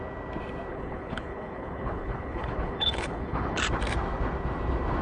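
Camera taking photos: a short high autofocus beep about three seconds in, then several quick shutter clicks in the second half, over steady background noise.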